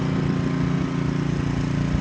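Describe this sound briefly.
Small gasoline engine of a pressure washer running steadily, over the hiss of the spray.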